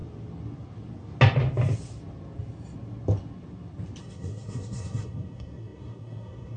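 A metal sieve knocking against a glass mixing bowl a few times while flour is sifted, then a wire whisk beating cake batter in the glass bowl with quick repeated strokes.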